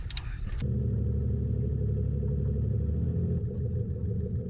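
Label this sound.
boat engine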